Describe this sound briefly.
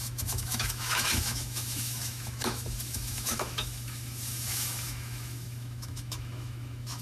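Scattered scratches and sharp clicks from a Himalayan cat's claws and paws on a paper-lined wire closet shelf.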